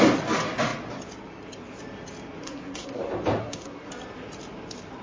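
Metal swivel vegetable peeler scraping the skin off a raw potato in quick, short rasping strokes.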